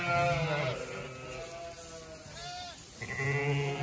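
Ewes and lambs bleating, about four calls one after another with some overlap, one of them short and higher in pitch near the end.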